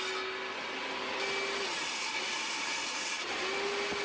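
Table saw running, a steady whirring noise with a faint hum that fades out about two seconds in and comes back near the end.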